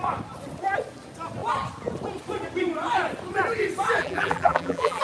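Indistinct voices of several people talking outdoors, with chatter throughout and no single clear speaker.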